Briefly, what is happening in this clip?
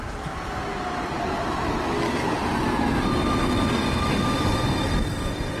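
Croydon Tramlink Bombardier CR4000 tram running on its rails, the motors whining up in pitch as it accelerates, with a steady rumble of wheels on track and some thin high squealing from the wheels.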